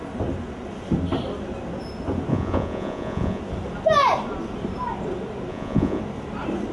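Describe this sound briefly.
A karate student's solo demonstration.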